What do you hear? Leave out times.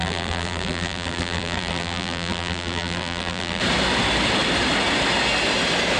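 Freight train passing: a steady noise of steel wheels rolling on the rails as the cars go by.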